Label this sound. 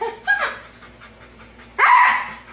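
dog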